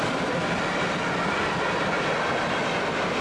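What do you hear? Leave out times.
Class 01 two-cylinder Pacific steam locomotive 01 2066 working hard up a steep gradient, its exhaust beating fast and steadily and growing louder as it approaches.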